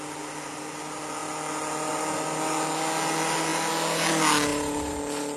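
Subaru Impreza rally car's engine approaching at a steady pitch and growing louder, then passing close by about four seconds in, its pitch dropping as it goes past.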